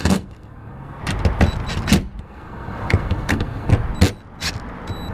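Cordless impact driver (DeWalt 20V) driving screws into a plastic roof cable-entry housing, in a string of short, sharp bursts with brief pauses between them.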